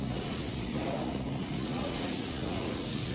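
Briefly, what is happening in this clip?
Hanger-type shot blasting machine's motors running with a steady hum under a constant hiss while its chamber door closes.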